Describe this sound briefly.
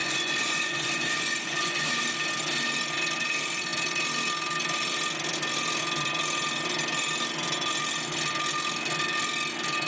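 Blockmaster 85B block surfacer running, its cutter head milling the cast-iron deck of an AMC 258 engine block: a steady cutting sound with a constant whine. It is a very light 0.002-inch decking pass, only just touching the deck and leaving a shadow across the block.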